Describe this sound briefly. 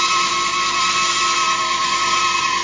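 An 18-inch Jet bandsaw resawing a small log held in a sliding jig, its motor and blade running steadily.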